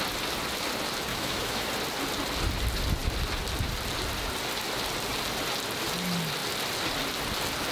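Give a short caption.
Heavy rain pouring down in a steady hiss.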